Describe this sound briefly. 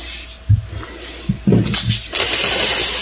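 Hands shifting a sheet of calligraphy paper on a desk: a short papery hiss and several dull knocks.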